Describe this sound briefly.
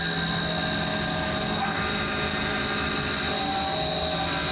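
Enclosed CNC machining centres running in a machine shop: a steady mix of machine hums under a constant high whine.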